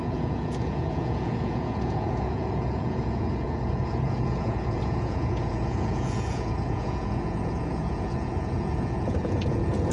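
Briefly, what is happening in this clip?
Steady engine and tyre noise heard from inside a moving vehicle's cab while driving on a highway, with a few faint ticks.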